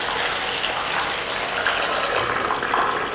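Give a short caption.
Hot oil sizzling steadily around batter-coated sweet corn kernels as they deep-fry, with faint crackling pops because the boiled kernels are still wet.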